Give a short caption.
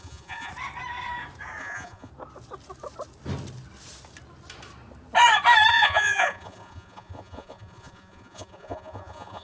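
Gamefowl roosters crowing.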